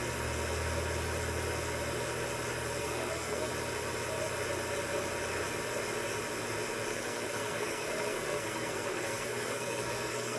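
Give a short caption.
Steady mechanical hum and hiss of running equipment, with a faint steady high tone.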